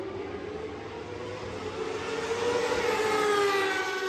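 Racing superbike at full throttle passing along the main straight. The engine note grows louder as the bike approaches, peaks about three and a half seconds in, then drops in pitch as the bike goes by.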